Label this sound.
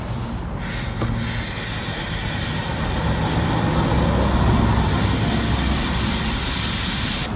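hiss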